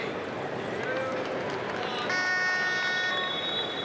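Arena crowd noise with spectators' shouted voices. About two seconds in, a horn-like chord sounds for about a second, and a long, steady, high whistle-like tone follows it and is still sounding at the end.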